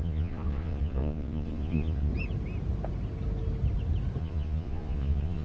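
A flock of ducklings peeping: many short, high chirps scattered throughout, a few louder arched ones about one and a half seconds in, over a steady low rumble.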